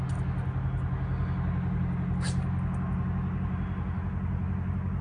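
A steady low hum throughout. Over it, the light ticking of a Belgian Malinois's claws and a handler's footsteps on a wet concrete sidewalk, with one sharp click about two seconds in.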